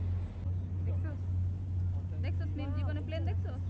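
Passenger boat's engine running with a steady low hum, with voices talking over it.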